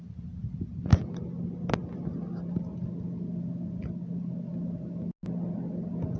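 Steady low hum of an enclosed room, with two sharp clicks about a second in and the sound cutting out for a moment near the end.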